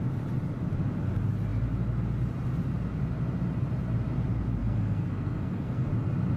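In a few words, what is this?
traffic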